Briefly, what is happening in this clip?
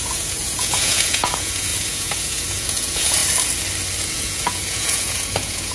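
Bell pepper and onion strips sizzling in hot oil in a cast iron skillet as they are stirred with a silicone spatula.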